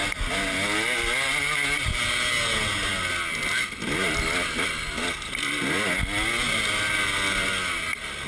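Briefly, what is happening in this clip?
2009 KTM 250 EXC two-stroke dirt bike engine under riding load, revving up and dropping back again and again as the throttle is worked and the gears change.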